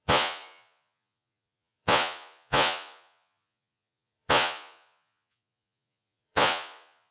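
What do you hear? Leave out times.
Pistol shots fired during an IPSC course of fire: five single shots at an uneven pace, two of them in a quick pair, each trailing off briefly. Two faint clicks come before the first shot.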